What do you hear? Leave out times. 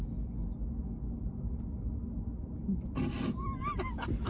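Steady low hum of a car interior with the engine or fan running, at an even level.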